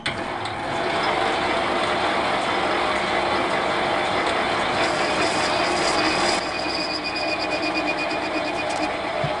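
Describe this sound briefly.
Metalworking lathe running while a parting tool plunges into a turning piston to cut its ring groove.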